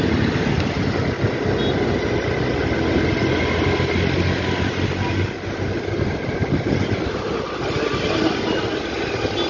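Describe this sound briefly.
Road traffic heard from a moving vehicle: steady engine and tyre noise.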